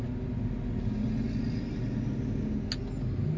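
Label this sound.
wheel loader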